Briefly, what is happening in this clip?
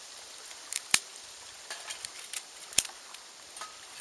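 Twigs snapping by hand and a small wood fire crackling in a steel twig-burning camp stove, over a steady hiss.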